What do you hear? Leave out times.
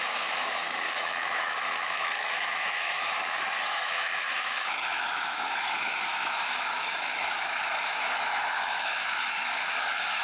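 Bell 407 helicopter hovering: the steady whine of its turboshaft engine mixed with the noise of its four-blade rotor.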